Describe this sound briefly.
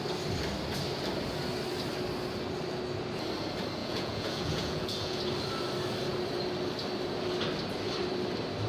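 Hydraulic plastic injection moulding machines running with a steady mechanical noise, a constant hum tone and a few scattered clicks.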